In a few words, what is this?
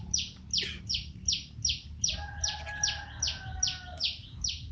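chirping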